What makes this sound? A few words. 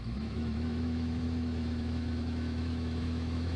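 car engine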